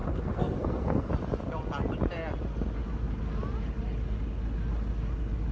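Steady low rumble of a car ferry's engine running, with a faint steady tone joining about halfway through. Indistinct voices of people talking on deck are heard in the first half.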